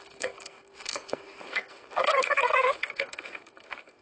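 Small metal clicks and a brief scraping rattle, with one sharp click about three seconds in: screws being worked out of an electrical receptacle to fit its cover plate.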